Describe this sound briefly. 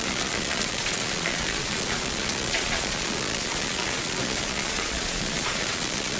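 Steady rain falling, an even hiss with scattered individual drops ticking through it.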